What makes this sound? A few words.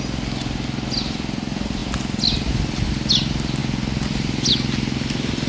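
bird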